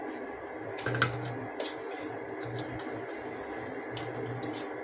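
Chopped mango pieces tipped from a bowl into an empty aluminium pressure cooker, dropping onto the metal with a scatter of small taps and clicks, the sharpest about a second in.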